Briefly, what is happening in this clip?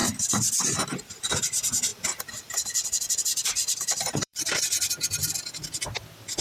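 Stiff bristle brush scrubbing grime off the metal parts of a disassembled air rifle: a quiet, scratchy rasping with frequent sharp clicks and knocks of metal parts against the bench.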